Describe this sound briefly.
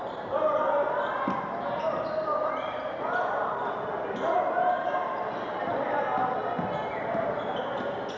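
Spectators and players shouting and calling out throughout during a high school basketball game, with a basketball bouncing on the hardwood gym floor.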